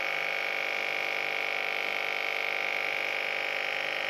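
Steady electric buzzing hum made of many evenly pitched tones at an unchanging level, typical of an aquarium air pump running and feeding an air stone.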